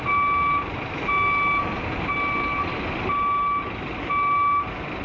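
Reversing alarm of a Scania coach beeping steadily about once a second, each beep about half a second long, over the rumble of its diesel engine as it manoeuvres.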